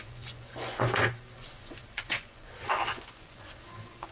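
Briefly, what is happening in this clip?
Handling noise on a workbench.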